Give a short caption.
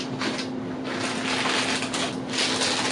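Plastic first-aid packaging crinkling and rustling as it is handled.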